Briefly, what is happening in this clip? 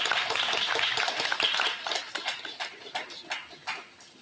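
Applause from a small crowd.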